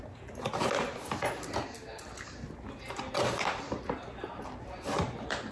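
Dogs chewing cheese-and-bacon flavoured chew treats: a handful of short, irregular clicks and cracks at uneven intervals.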